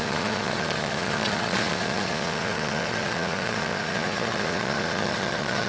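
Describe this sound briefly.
A large engine running steadily at constant speed.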